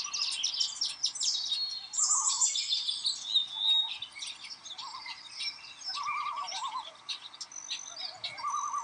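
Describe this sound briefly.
Several birds singing together.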